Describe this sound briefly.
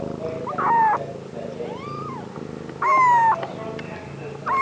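Newborn kittens mewing.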